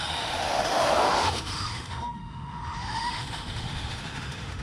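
Redcat Blackout XBE 1/10-scale RC buggy on a full-speed run on asphalt: its brushed electric motor and drivetrain whine along with tyre hiss. The sound is loudest about a second in, then eases off suddenly, and a thinner steady whine carries on as the buggy slows.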